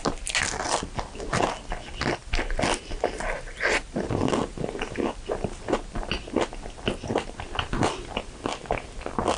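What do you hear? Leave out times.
A person biting and chewing a flaky Danish pastry.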